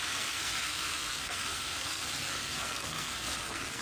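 Chicken pieces deep-frying in hot oil in a pan: a steady sizzling hiss with scattered small crackles, and a brief louder crackle near the end.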